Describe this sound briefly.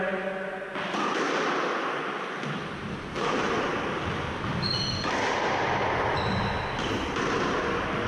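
Squash rally.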